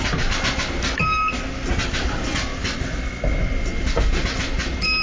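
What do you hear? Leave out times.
Car-body resistance spot welder at work on a quarter-panel flange.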